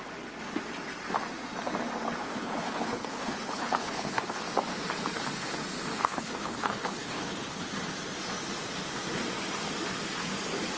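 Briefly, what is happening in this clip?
Steam locomotive working.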